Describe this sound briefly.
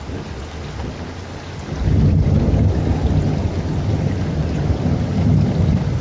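Hailstones and heavy rain pelting a street and brick paving in a dense, steady patter.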